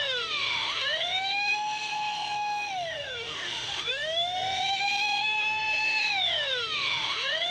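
Several sirens wailing together, their pitches sweeping slowly up and down in overlapping rises and falls of a few seconds each.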